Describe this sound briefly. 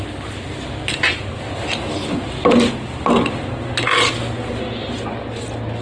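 Spoon scraping and knocking on a stone mortar while tossing raw vegetables through sambal, in irregular strokes with a few louder scrapes.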